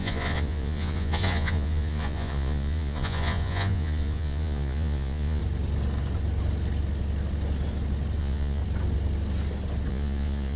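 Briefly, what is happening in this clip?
Boat's outboard motor running steadily with a low, even hum while under way.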